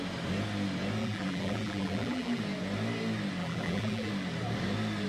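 KTM RC 200's single-cylinder engine being revved in quick throttle blips, about two a second, its pitch rising and falling with each blip.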